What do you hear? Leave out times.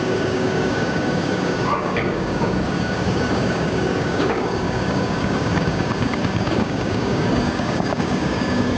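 Industrial plastic shredder running under load, its toothed rotor shafts grinding and tearing through plastic bags and film.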